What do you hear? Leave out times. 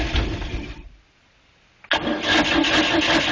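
A 1988 Sea Sprite's four-cylinder inboard/outboard engine cold-starting after sitting nearly a month.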